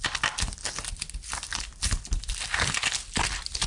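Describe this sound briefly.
Hardened plaster clay crackling and crunching as it is squeezed and crumbled by hand, its stiff outer shell snapping into flakes in a dense run of small sharp cracks.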